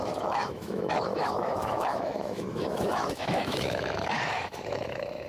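Unas, the reptilian creatures of the TV show, growling and roaring: a run of creature calls with short breaks between them.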